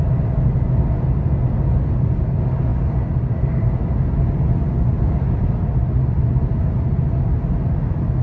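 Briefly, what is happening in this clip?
ICNG electric intercity train running at a steady speed: an even, heavy low rumble with faint steady tones above it.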